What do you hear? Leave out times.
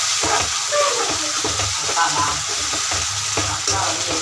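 Spoon stirring and scraping through a thick tomato masala in a kadai while it sizzles steadily on the flame.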